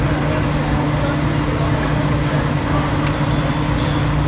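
Thin-sliced beef sizzling on a tabletop Korean BBQ grill plate as metal tongs spread it, with a few light clicks of the tongs on the plate. A steady low machine hum runs under it throughout.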